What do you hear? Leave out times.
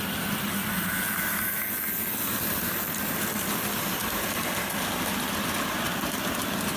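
Model freight train running on the layout track.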